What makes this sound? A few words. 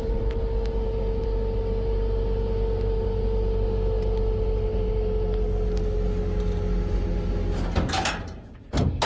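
motor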